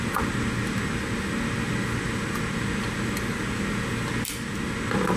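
Steady hum of room ventilation with three short, sharp clicks: a utility knife cutting a small roller in half and the cut halves being handled on the bench.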